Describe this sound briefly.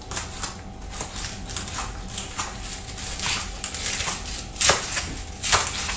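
Knife cutting Chinese broccoli on a cutting board, with the stalks and leaves being handled.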